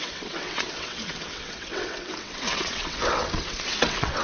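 A mountain biker breathing hard and grunting while riding up a trail climb, over ongoing trail noise from the ride.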